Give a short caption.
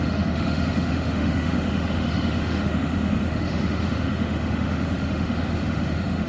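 Farm tractor's diesel engine running steadily under load as it drags a leveling board through a flooded paddy field, slowly growing fainter as it moves away.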